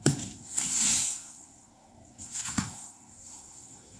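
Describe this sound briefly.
A spoon stirring and folding wet cake batter into flour in a bowl: a series of soft scraping swishes.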